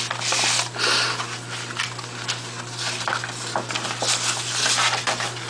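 Paper mailer being opened and a printed card insert pulled out and handled: rustling and crinkling paper with scattered crisp clicks and snaps, over a steady low hum.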